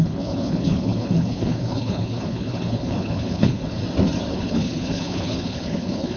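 A narrow-gauge train rolling slowly along the track, heard from aboard: a steady low rumble of wheels on rail, with a few sharp clicks from rail joints and pointwork.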